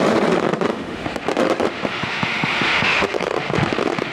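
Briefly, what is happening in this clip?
Professional fireworks display.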